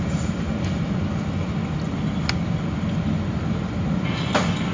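Steady low hum of restaurant room noise, with a sharp click about two and a half seconds in and another near the end.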